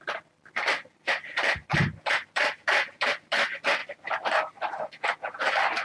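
Orange plastic ball-track cat toy shaken by hand, its balls rattling in an even run of about five clicks a second that stops shortly before the end, followed by a brief rustle.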